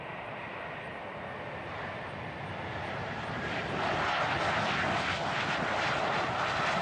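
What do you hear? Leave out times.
Two turbofan engines of a CRJ-700 regional jet running during the landing rollout on the runway, a steady jet rush.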